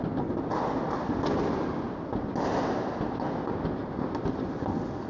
This year it was more firecrackers and bangers instead of fireworks rockets.